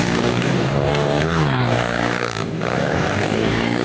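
Pit bike engines revving hard on track, the pitch climbing and dropping as riders accelerate, shift and back off, with a brief break a little past halfway.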